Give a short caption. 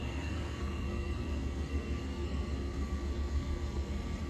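Steady low rumble and hum of a subway station.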